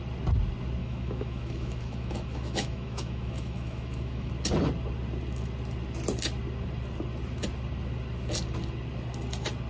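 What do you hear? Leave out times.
Scattered small clicks and short crackling tears as the tape-like tear-away layer is picked and peeled off Nike Air Force 1 sneakers.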